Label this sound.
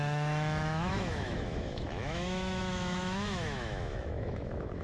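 chainsaw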